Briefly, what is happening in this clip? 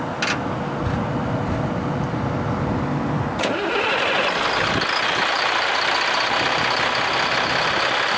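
Caterpillar C7 inline-six diesel engine starting: a few clicks.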